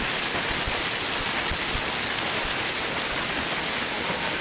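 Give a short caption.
Heavy hail falling on a corrugated metal patio roof and the yard: a loud, steady hiss of countless small impacts that does not let up.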